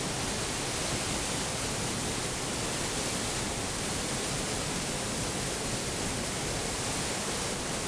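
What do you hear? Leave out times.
Mountain waterfall and torrent carrying a lot of water down a narrow rock gorge: a loud, steady rush of water.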